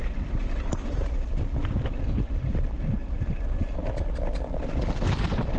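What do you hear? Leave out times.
Wind buffeting the microphone over the rattle and rumble of a dog scooter rolling fast over a bumpy grass and dirt trail. A steady loud noise carries many small clicks and knocks from the frame and wheels.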